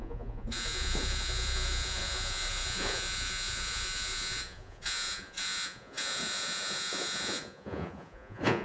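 Electric door buzzer ringing: held for about four seconds, then pressed again in two short bursts and one longer one. A few dull thuds follow near the end.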